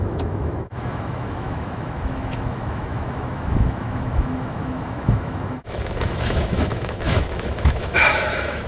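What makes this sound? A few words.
rain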